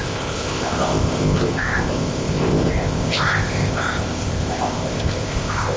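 Birds calling in short, separate calls, roughly one every second or so, over a steady low rumble of outdoor ambience.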